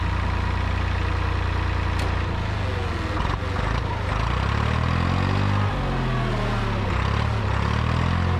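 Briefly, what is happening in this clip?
Massey Ferguson MF30E tractor's Perkins diesel engine running steadily.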